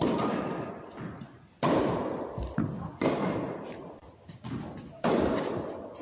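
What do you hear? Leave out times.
Tennis rally in an indoor hall.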